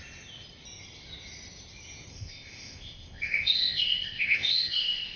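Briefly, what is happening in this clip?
Several songbirds chirping and singing, with many short overlapping calls.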